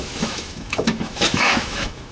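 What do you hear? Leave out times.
Steel wrench clinking and clicking on a turbo attachment bolt and the surrounding bracket as the bolt is tightened: a run of irregular sharp metallic clicks.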